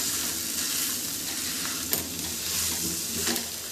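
A steel spoon stirring and scraping mashed boiled-potato stuffing around a hot steel kadai while the oil sizzles. One sharper knock comes about halfway through.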